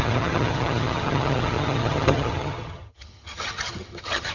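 Pickup truck engine running steadily just after starting, cutting off abruptly about three seconds in. Then a few short strokes of a hand scraper on an aluminum boat gunnel.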